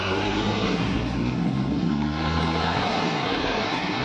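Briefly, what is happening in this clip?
Traffic noise heard from a moving scooter in a crowded street, with steady wind and road noise.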